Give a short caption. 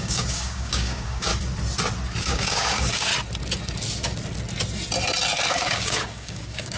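Metal clinking and knocking over a steady low engine rumble.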